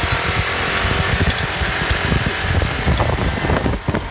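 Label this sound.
motorcycle engine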